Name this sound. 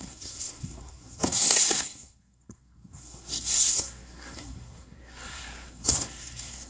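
dog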